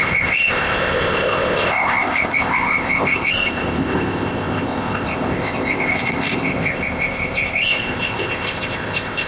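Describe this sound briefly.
Changeable hawk-eagle calling: three runs of quick, high, evenly spaced notes, each rising slightly and ending on a higher, drawn-out note.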